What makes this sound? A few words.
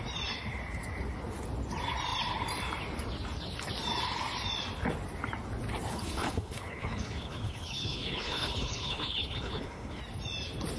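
bird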